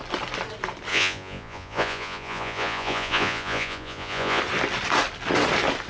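A thin plastic packaging bag crinkling and rustling as it is pulled open by hand, in irregular bursts with small clicks.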